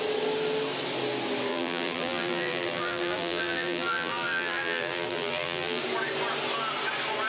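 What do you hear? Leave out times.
Pro Stock dirt late model race cars running at race speed on a dirt oval, their V8 engines rising and falling in pitch as they lift for the turns and get back on the throttle.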